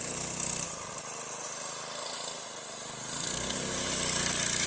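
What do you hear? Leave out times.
Go-kart's Predator 212cc single-cylinder engine, fitted with a 22mm Mikuni carburettor and with its governor disabled, revving up and down as the kart accelerates and backs off. Loud stretches of open throttle alternate several times with quieter dips.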